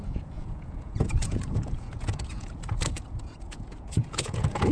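A hooked fish splashing and thrashing at the surface as it is fought and brought in to the boat, with a run of irregular splashes, knocks and clicks. Near the end there is a brief low hooting tone.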